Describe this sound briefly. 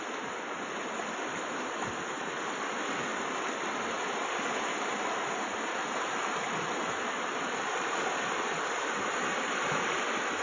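Floodwater rushing in a steady, loud torrent across a paved road: runoff from the mountain after heavy rain, overflowing the roadway.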